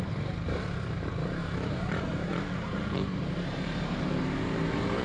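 Motor scooter ridden at speed, its engine running under heavy wind buffeting on the microphone. From about four seconds in, an engine climbs steadily in pitch as it accelerates.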